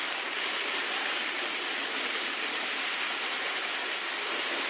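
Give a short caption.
OO gauge model freight trains running past on the layout: a steady rattling hiss of small metal wheels on the rails and rail joints.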